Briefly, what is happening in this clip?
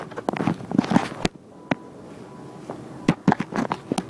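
A phone being handled and set down on a stone surface: scattered knocks, taps and scrapes, with a few sharp clicks.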